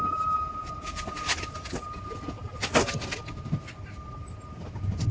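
A few sharp wooden knocks and clicks as a composite horn bow is flexed in a wooden bending jig, over a steady high-pitched tone that fades soon after the start but stays faintly in the background.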